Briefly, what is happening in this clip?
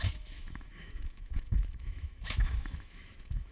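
Airsoft rifles firing in several long, rapid full-auto bursts.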